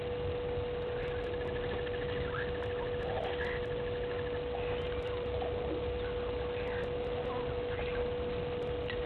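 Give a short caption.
Outdoor bush ambience under a steady high hum.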